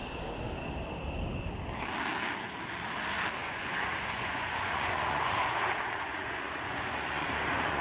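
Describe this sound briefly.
Single Pratt & Whitney F135 turbofan of an F-35A Lightning II fighter jet roaring as the jet flies away and climbs.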